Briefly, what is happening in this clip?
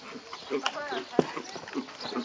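A horse cantering on a sand arena.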